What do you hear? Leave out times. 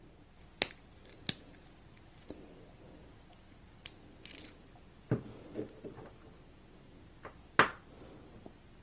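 Small metal clicks and scrapes from a spring bar tool working the micro-adjustment on a steel watch bracelet clasp.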